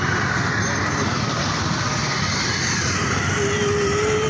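Road traffic heard from a two-wheeler riding slowly through congested street traffic: a steady mix of engine and road noise.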